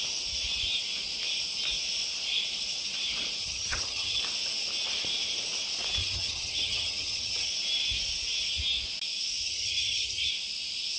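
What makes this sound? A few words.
insects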